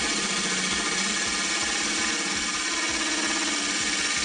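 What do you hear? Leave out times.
Milwaukee Fuel cordless drill running a water-cooled diamond hole saw through aquarium glass: a steady motor whine with grinding from the cut. It runs loud and even, with no let-up.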